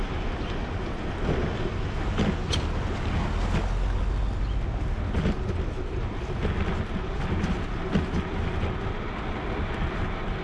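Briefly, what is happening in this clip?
Wind buffeting a bicycle-mounted GoPro's microphone as the bike rides along, with steady tyre and road rumble and a few sharp clicks and rattles from bumps in the pavement.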